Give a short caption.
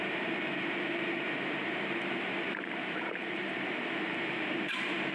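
Steady machine hum of kitchen equipment, with a few light clicks and taps from plates and utensils being handled at the counter.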